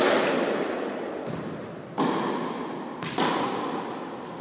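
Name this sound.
tennis ball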